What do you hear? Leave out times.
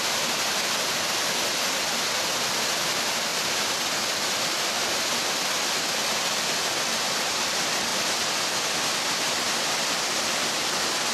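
Water pouring down the Dzhur-Dzhur mountain waterfall: a loud, steady, even rush of noise that does not change.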